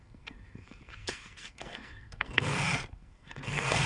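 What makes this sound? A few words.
chainsaw file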